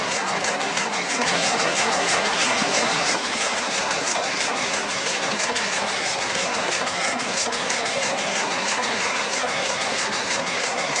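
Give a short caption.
Belt-driven overhead line shaft running, its flat belts, pulleys and shaft bearings making a steady, rapid clatter.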